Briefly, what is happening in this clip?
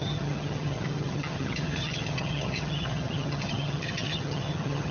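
Water buffalo grazing.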